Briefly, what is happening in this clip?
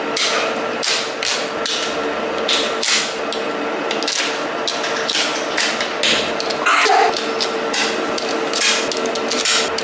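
Small magnetic balls clicking and snapping against each other as they are laid into rows and pressed into place; irregular sharp clicks.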